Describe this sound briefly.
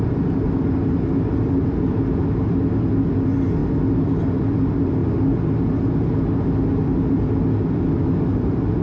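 Steady cabin noise of an Airbus A220 in flight, heard inside the cabin beside the wing: an even rush with a low hum from its Pratt & Whitney PW1500G geared turbofan.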